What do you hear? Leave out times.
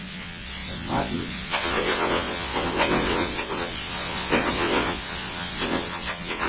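Chopped tomatoes and onions sizzling hard in hot oil in a frying pan over a high gas flame. A metal spoon stirs them and scrapes against the pan again and again.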